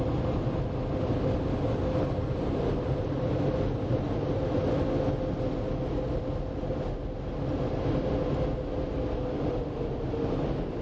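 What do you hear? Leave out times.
Car wash blower dryers running with a steady loud rush and a held whine, heard from inside the car.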